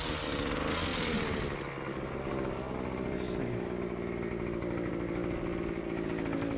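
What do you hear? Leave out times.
A small gasoline engine running.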